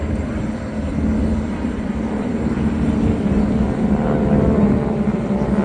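Piston engines of a formation of propeller warplanes flying as Japanese Zeros, droning steadily overhead and growing louder as the planes approach.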